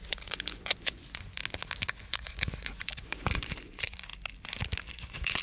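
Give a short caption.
Shards of broken glass handled and rubbed between the fingers close to the microphones: a dense, irregular run of small sharp clicks and scratchy crackles.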